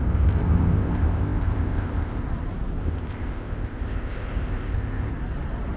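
Busy city street ambience: a steady low rumble of traffic on a multi-lane avenue, with a few faint clicks over it.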